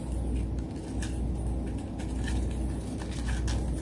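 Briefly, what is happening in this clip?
Plastic curling ribbon being handled and fluffed, giving faint rustles and a few small crinkling clicks, over a low steady hum.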